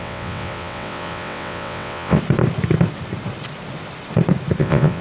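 Aerial firework shells bursting in two quick volleys of sharp bangs, the first about two seconds in and a longer one about four seconds in.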